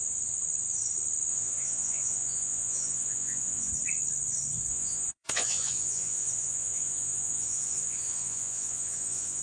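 Steady high-pitched chorus of insects such as crickets, continuous except for a moment about halfway through where all sound cuts out.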